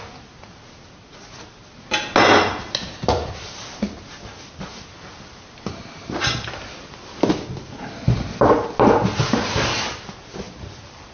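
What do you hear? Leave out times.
Spelt dough being handled on a wooden work bench: irregular knocks, taps and soft slaps as pieces are set down, pressed and preshaped, with a few sharper clicks among them.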